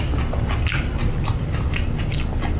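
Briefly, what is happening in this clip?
Close-up chewing of a mouthful of toasted flour-tortilla burrito, with many small wet clicks and smacks of the mouth scattered throughout. A low steady hum runs underneath.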